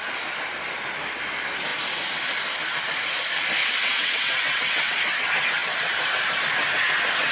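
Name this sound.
steam train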